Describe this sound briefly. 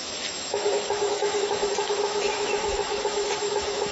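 Insects trilling.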